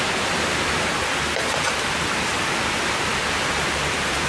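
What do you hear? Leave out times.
Steady hiss of light rain.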